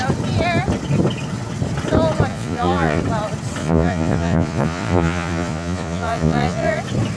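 Engine and road noise of a moving open vehicle, with a busy low rattle, and wind buffeting the microphone. A wavering, voice-like sound rises and falls several times over it.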